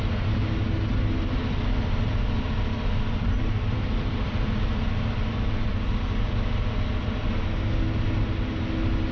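John Deere 6175R tractor's six-cylinder diesel running steadily under load in the field, heard inside the closed cab as an even, low drone with a faint steady tone on top.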